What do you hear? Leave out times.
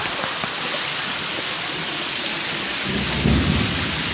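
Steady hiss of rain falling outdoors.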